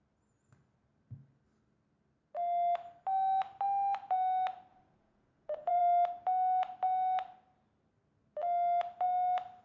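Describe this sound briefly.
A smartphone acoustic-variometer app beeping through the phone's speaker.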